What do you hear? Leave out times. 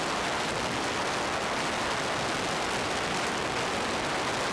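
Steady rushing wind noise on a camera mounted in a flying electric RC model plane (Durafly T-28), mixed with the running hum of its electric motor and propeller.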